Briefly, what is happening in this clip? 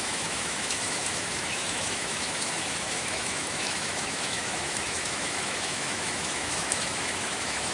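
Heavy rain pouring steadily onto a flooded yard, the drops splashing into shallow standing water.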